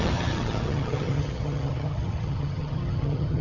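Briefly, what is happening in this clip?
GE90 engines of a Boeing 777-300ER passing low overhead.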